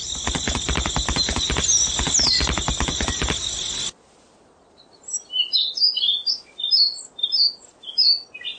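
A rapid, irregular clatter of knocks over a hiss for about four seconds. After a brief quiet, birds chirp in short, high, repeated calls.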